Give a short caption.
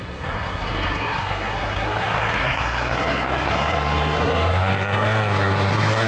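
Rally-raid vehicle engines running hard at speed.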